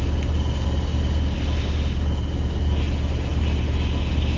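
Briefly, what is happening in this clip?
Steady low background hum with a faint thin high tone and light hiss, no speech.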